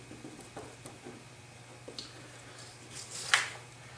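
Wood glue squeezed from a plastic bottle onto paper: faint small squishes and ticks. About three and a half seconds in, a brief paper swish as the glued sheet is lifted.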